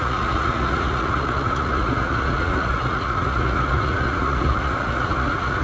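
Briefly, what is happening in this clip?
Motorcycle riding along a lane, its engine running steadily with wind and road noise.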